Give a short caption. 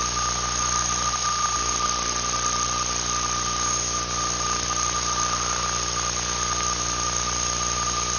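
Steady electrical hum and a high-pitched whine over constant hiss, unchanging throughout, with a few brief dips: noise on an old videotape's audio track, with no sound of the game heard.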